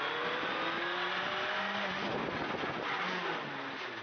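Renault Clio N3 rally car's four-cylinder engine heard from inside the cabin under load, its pitch rising steadily for about two seconds over loud tyre and road noise, then the revs falling as it comes off the throttle in the last second or so.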